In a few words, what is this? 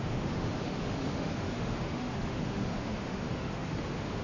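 wind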